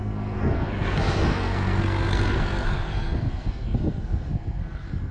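A motorbike engine passing on the road, swelling for about two seconds and then fading away, over wind rumbling on the microphone.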